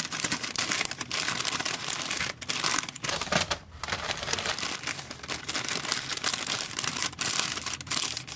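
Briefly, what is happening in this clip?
Paper sandwich wrap crinkling and rustling in many short bursts as hands fold and crease it around a sandwich.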